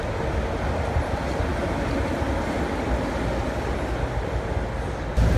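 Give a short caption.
Straddle-beam monorail train running along its elevated concrete guideway: a low rumble, with a motor whine that rises slowly in pitch as it gathers speed.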